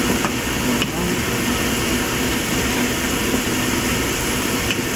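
Pork boiling in vinegar in a nonstick pan, bubbling steadily as the liquid boils down, while a wooden spatula stirs the pieces, with a few light knocks against the pan.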